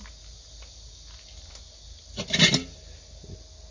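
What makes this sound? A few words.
cooking pot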